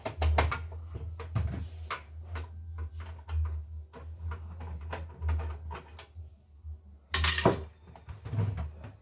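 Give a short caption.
Plastic housing of an embroidery machine being unscrewed and handled during disassembly: scattered clicks, knocks and rattles from screwdriver and casing.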